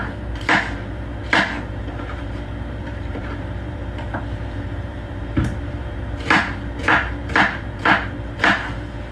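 Chef's knife chopping pineapple on a plastic cutting board: sharp knocks of the blade striking the board, three near the start, then after a pause a run of six at about two a second.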